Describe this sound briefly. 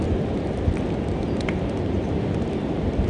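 Wood campfire burning with occasional sharp pops and crackles, over a steady low rush of a fast-flowing river.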